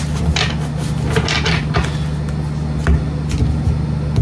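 Tarot cards being handled and laid down on a table: a handful of separate light taps and clicks, about five over four seconds.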